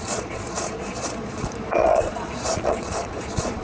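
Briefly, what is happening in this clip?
A stone roller (batta) is worked over dry-roasted coriander seeds on a flat stone grinding slab (sil-batta), crushing them coarsely with a gritty scraping and crackling.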